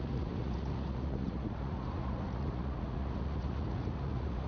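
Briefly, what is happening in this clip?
Steady road and wind noise from a moving car: an even, deep rumble with no distinct engine note.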